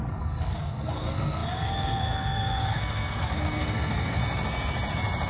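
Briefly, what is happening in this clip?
Cordless drill spinning a cotton buffing wheel to polish an aluminium wheel lip with metal polish.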